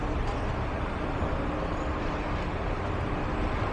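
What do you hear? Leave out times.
Steady low rumble and hum of a shopping-mall interior, with an escalator running.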